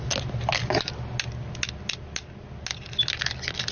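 Fingers handling a small lantern and the blue and green pieces fitted along its frame, giving a dozen or so irregular sharp clicks and taps.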